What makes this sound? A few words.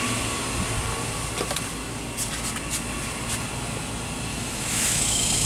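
cicada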